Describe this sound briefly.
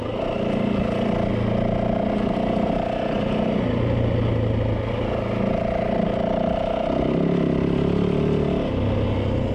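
Yamaha 450 dirt bike's single-cylinder four-stroke engine running while riding along a dirt trail.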